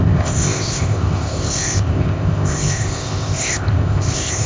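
White chalk pastel scraping across paper in a run of quick strokes, a dry scratchy hiss that starts and stops about five times. A steady low hum sits underneath.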